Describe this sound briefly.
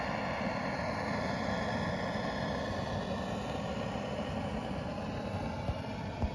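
Steady, even drone of a distant engine, its pitch drifting slowly.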